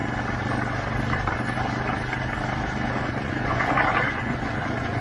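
Small motor vehicle's engine running at a steady, even speed while driving along a gravel road, with tyres crunching over the gravel and a burst of crackling about four seconds in.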